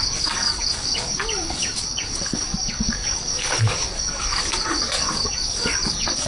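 Insects chirping in a steady high-pitched drone, with scattered faint clicks and knocks and one short low thump about three and a half seconds in.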